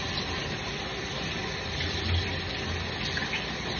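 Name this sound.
water faucet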